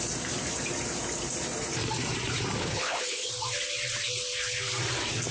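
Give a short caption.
Handheld shower head running, its spray hissing steadily against the tiled wall.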